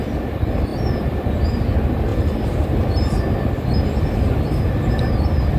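Steady low outdoor rumble with faint, short high bird chirps repeating every second or so.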